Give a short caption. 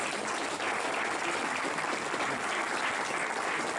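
An audience applauding steadily, with many hands clapping together.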